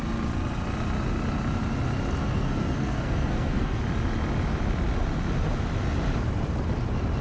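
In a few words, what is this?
vehicle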